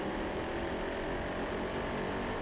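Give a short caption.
Vintage late model dirt-track race car's engine running at racing speed, heard up close from on board. Its pitch winds up and falls back several times as the car accelerates down the straights and eases off into the turns.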